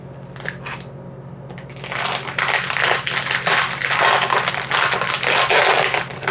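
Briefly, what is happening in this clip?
Plastic wrapping on a pack of 2018 Bowman baseball cards crinkling as it is torn open by hand: a few light clicks.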